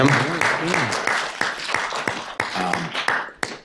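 A round of applause led by one pair of hands clapping close by, about three sharp claps a second, over lighter clapping behind. It stops shortly before the end.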